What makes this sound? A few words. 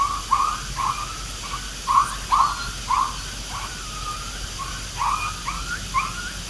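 coyote call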